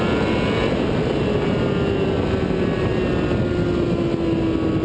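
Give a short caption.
Motorcycle engine at speed on a racetrack, heard from an onboard camera under heavy wind noise.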